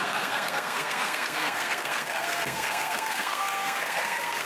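Studio audience applauding, a steady dense wash of clapping.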